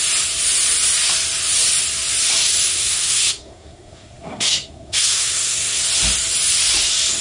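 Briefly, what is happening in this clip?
Airbrush spraying paint with a steady hiss as letters are sprayed freehand.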